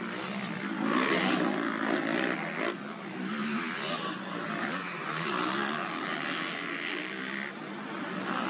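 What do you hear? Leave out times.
Several motocross bikes racing, their engines revving up and down in pitch.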